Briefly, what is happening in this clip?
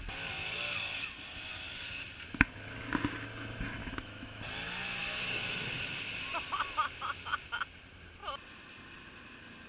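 Off-road vehicle engines running on a muddy trail.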